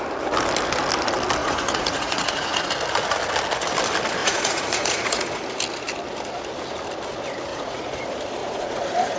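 O gauge model goods wagons running along garden track, their wheels clicking and clattering irregularly over the rail joints. After about five seconds the clicking dies away to a quieter, steady running sound.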